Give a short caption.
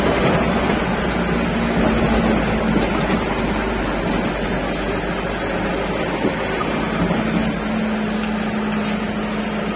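Truck engine running steadily with road noise, heard inside the cab while driving on a dirt road.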